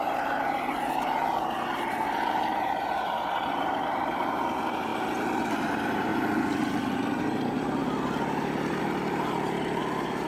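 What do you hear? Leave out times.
Electric drive motor and gearbox of a radio-controlled scale Suzuki Jimny crawler whining steadily as it climbs and crawls, the pitch drifting up and down with the throttle.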